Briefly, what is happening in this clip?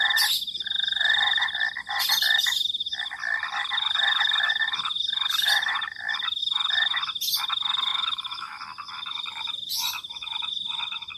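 A chorus of frogs calling, many overlapping croaks that pause in short gaps, over a steady high-pitched trill, with an occasional sharp click.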